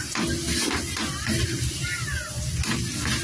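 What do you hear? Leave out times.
A spatula stirring and scraping in a wok of sizzling sauce, knocking against the pan many times in quick succession.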